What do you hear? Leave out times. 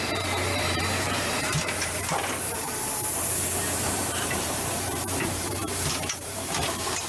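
C57 steam locomotive and its coaches rolling slowly past along a station platform, over a steady low hum.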